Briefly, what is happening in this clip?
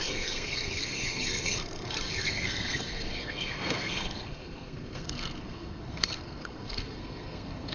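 Spinning reel being cranked to reel in a small hooked bass, the fish splashing at the surface.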